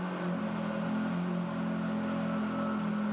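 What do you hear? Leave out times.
Race car engine being started while stationary: two sharp clicks and a steady electrical whine.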